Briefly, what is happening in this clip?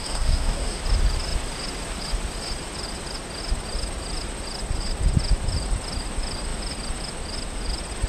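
Field insects calling.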